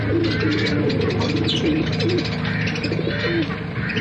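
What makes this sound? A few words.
budgerigar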